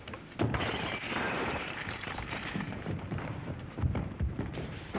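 Slapstick crashing and clattering as objects are thrown and knocked about a room: a sudden loud crash about half a second in, then a dense clatter that breaks into a run of separate knocks and thuds.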